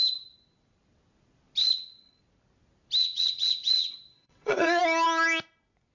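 A high whistle blown in blasts: a long blast that stops just after the start, one short blast, then four quick blasts in a row. About two thirds of the way in, a different, lower honking tone is held for about a second.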